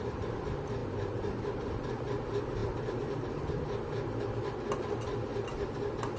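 A steady low rumble of background noise, with a few light plastic clicks as a clear plastic plate is pressed and slid into place over the sewing machine's metal needle plate.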